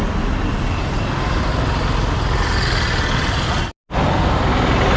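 Steady rushing wind and road noise on the microphone of a camera carried on a moving bicycle, heaviest in the low end. About four seconds in it cuts out for a split second, then goes on the same.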